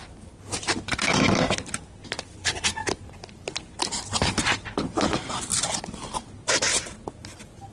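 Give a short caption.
Handling noise from a handheld camera being swung about and rubbed: irregular bursts of rustling and scraping.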